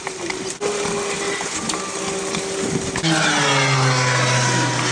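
Masking tape being pulled off its roll: a buzzy, screechy rasp that starts suddenly about three seconds in, slides down in pitch and fades, the loudest sound here, after a fainter steady squeal of tape unrolling.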